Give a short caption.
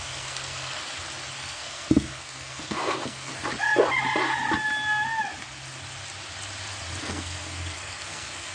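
Vegetables stir-frying in a wok: steady sizzling, with the metal spatula scraping and clicking against the pan over a low steady hum.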